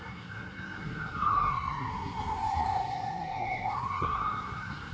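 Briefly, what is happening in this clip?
A siren wailing in slow, even cycles.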